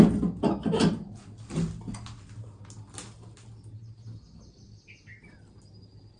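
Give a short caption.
Knocks and clicks of fuses being handled and fitted at an electric motor starter panel.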